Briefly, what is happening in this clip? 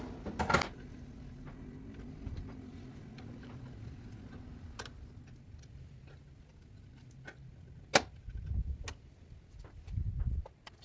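Scattered metal clinks and knocks of hand tools and parts at the flywheel end of a Volkswagen 1300 Beetle engine.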